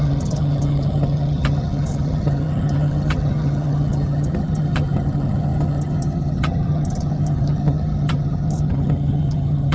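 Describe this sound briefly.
A Wacker Neuson ride-on tandem roller's engine running steadily as the roller drives over and compacts loose crushed asphalt, with scattered sharp clicks over the drone.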